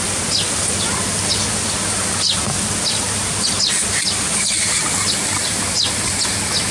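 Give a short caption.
Eurasian tree sparrows chirping.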